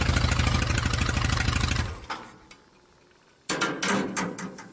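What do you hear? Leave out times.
A small vehicle engine running steadily at idle.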